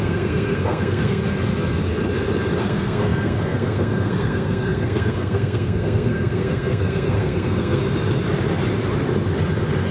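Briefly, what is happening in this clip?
Double-stack intermodal container well cars of a freight train rolling past: a loud, steady rumble of steel wheels on rail with clickety-clack over the joints. A thin, steady high-pitched tone runs under it.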